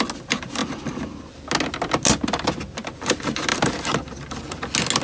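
Small plastic clicks and ticks as a two-piece plastic vent tab is squeezed together onto a car air-vent louver with a pick. Two sharper clicks stand out, about two seconds in and again about four and a half seconds in.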